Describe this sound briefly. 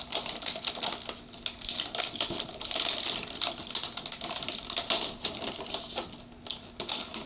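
Thin clear plastic blister packaging crinkling and crackling in dense, irregular clicks as hands flex the tray and pop plastic toy figures out of it, with a few brief lulls.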